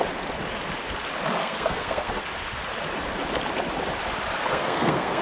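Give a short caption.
Small ocean waves washing and lapping around a wading angler, rising and falling, with wind buffeting the microphone.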